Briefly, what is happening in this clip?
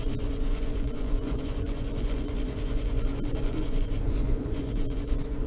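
Colored pencil shading on paper: a continuous run of quick, small scratching strokes.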